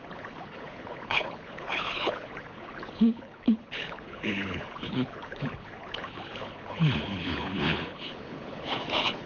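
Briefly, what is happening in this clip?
A stream running over rocks.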